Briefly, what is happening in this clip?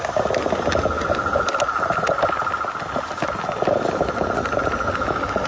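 G-scale model train running along garden track, heard from aboard: irregular clicks and rattling of the wheels and cars on the rails, and leaves crackling as they brush past, over a steady high hum.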